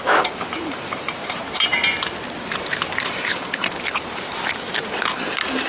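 Dog eating dry kibble out of a metal bowl: irregular crunching and clicking as it chews. A brief high-pitched sound about one and a half seconds in.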